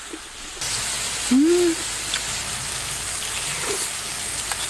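Duck slices and chives sizzling steadily in a frying pan on a portable gas stove, an even frying hiss that starts just under a second in. A short hum from a voice rises and falls about one and a half seconds in.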